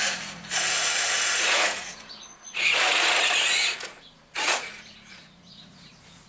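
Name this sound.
RC truck motor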